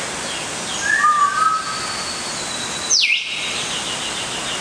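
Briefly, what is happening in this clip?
Many aviary birds chirping and twittering: short high chirps overlapping all through, with a few sliding whistles, over a steady rushing background noise.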